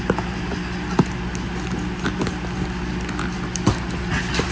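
Dogs moving about, heard as a few sharp clicks and taps, the loudest about four seconds in, over a steady low hum.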